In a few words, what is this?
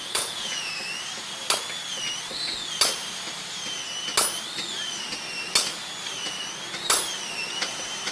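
hammer on anvil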